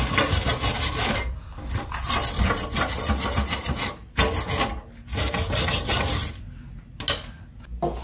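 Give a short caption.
A wire brush scrubbing a rusty sword blade back and forth through a gritty powder, in rapid strokes broken by short pauses.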